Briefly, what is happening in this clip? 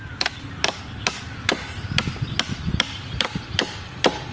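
A chopping blade striking the trunk of a coconut palm.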